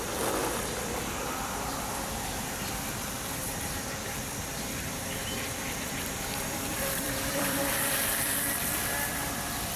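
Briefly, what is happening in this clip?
Radio-controlled model speedboat running at speed on a pond: a steady motor hum that shifts in pitch, with a hiss of spray that swells several times as the boat passes close.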